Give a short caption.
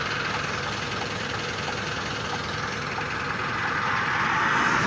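Road traffic over a steady engine idle.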